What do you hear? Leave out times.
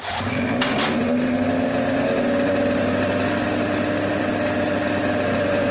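Ski-Doo MXZ snowmobile's two-stroke engine being started.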